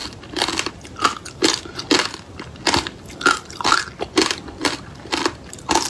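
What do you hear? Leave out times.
Chewing of frozen passion fruit pulp and its seeds.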